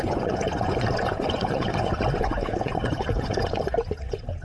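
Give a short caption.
Scuba diver breathing underwater through an open-circuit regulator: a short hissing inhale.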